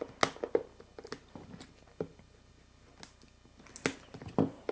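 A small blade cutting the seal on a cardboard box, making scattered faint scratches and clicks, with a few louder scrapes about four seconds in.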